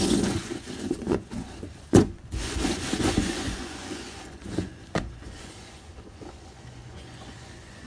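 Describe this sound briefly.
Water splashing and swishing in a bathtub as a hand rinses cleaning paste off the tub floor, with scattered sharp knocks and scrapes against the tub. The swishes come in irregular bursts.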